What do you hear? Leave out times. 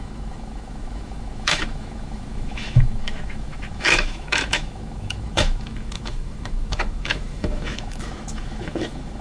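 Clicks and taps of a CD and its hard plastic jewel case being handled: the disc is pressed onto the tray's hub and the case is shut. Sharp, irregular clicks.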